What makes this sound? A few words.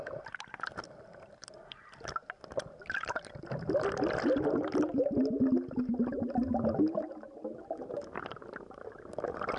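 water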